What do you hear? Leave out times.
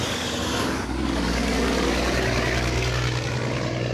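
Heavy dump truck's diesel engine pulling hard as it drives past close by, the exhaust puffing dark smoke under load.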